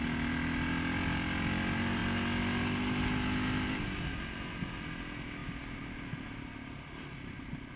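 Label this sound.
ATV engine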